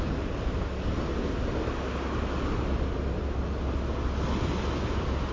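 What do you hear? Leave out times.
Wind buffeting the microphone over steady surf washing against rocks, with a few faint clicks.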